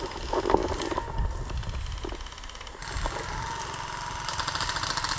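Footsteps and handling thumps as the player walks through pine woods with a body-worn camera. About halfway through, a fast, even rattle starts and runs for about three seconds.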